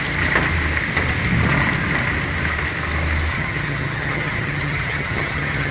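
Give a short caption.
Steady rain falling and pattering on surfaces, with a few sharp drip ticks. Low rumbles swell and fade several times.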